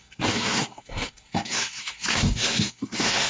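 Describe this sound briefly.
Thin plastic bag crinkling and rustling in irregular bursts as hands work it off a printer.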